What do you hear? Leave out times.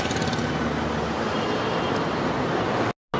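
Roadside traffic noise: a steady wash of passing vehicles.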